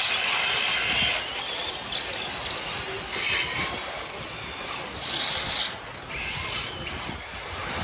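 Electric radio-controlled off-road cars running on a dirt track: a hiss of tyres and drivetrain swells and fades as they pass, with a sharp click about three seconds in.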